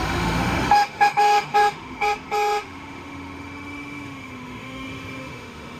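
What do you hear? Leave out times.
Highway traffic passing.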